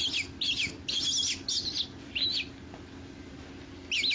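Nestling hawks giving a rapid series of short, shrill chirps with a wavering pitch, about two a second. The calls break off for over a second and start again near the end. These are the food-begging calls of young raptors.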